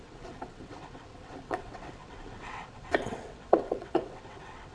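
A nut driver hand-tightening the bolts of a Briggs & Stratton 300E mower engine's recoil starter housing: soft scraping and ticking of the tool turning in the bolt heads, with a few sharper clicks as it is moved from one bolt to another.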